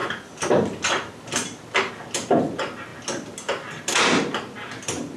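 Red hydraulic floor jack being pumped under the front suspension of a 1965 Ford Mustang, each stroke giving a short clunk, about two a second, with one louder clunk about three and a half seconds in, as the jack raises the suspension to line the parts up.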